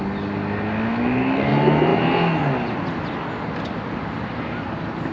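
Small boat's outboard motor running past, its engine note rising in pitch and growing louder to a peak about two seconds in, then dropping and fading away.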